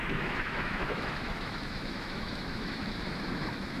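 Rain pouring steadily in a thunderstorm, with a low rumble of thunder underneath, slowly getting quieter.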